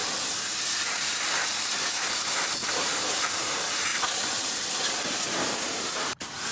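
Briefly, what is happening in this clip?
Pressure washer wand spraying a high-pressure jet of water onto the metal, hoses and lines of a car's engine bay, a loud steady hiss of spray.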